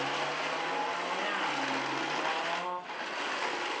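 RC toy truck's small electric motor and gears whining steadily, the pitch rising and falling as it speeds up and slows, cutting out briefly about three seconds in.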